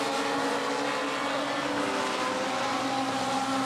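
A field of Legends race cars running hard around a short oval, their four-cylinder Yamaha motorcycle engines blending into one steady, overlapping drone of several engine notes.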